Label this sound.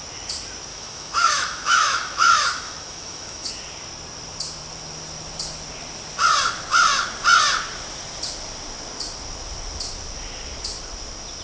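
crow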